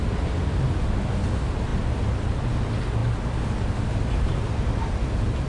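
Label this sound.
wind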